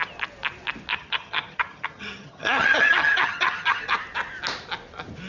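A person laughing hard: a long run of quick ha-ha pulses, about six a second, with a second, higher-pitched peal about two and a half seconds in, trailing off near the end.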